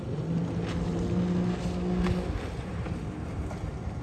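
Motorboat engine running with a steady, even-pitched hum that stops about two and a half seconds in, over a constant low rumble.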